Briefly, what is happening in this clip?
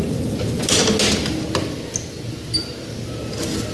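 A few light clicks and scrapes of multimeter probe tips and fingers handling a computer power-supply circuit board.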